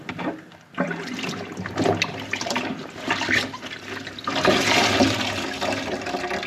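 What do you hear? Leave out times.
A soapy sponge squeezed and worked by rubber-gloved hands in sudsy water in a stainless steel sink.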